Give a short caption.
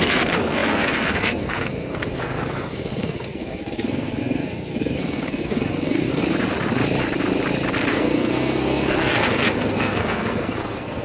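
Dirt bike engine riding along a rough trail, its pitch rising and falling as the throttle opens and closes, with wind buffeting the microphone and knocks from the bumpy ground.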